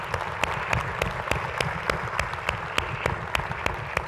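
Audience applauding, with one pair of hands clapping loudly and close in a steady rhythm of about three claps a second over the crowd's applause.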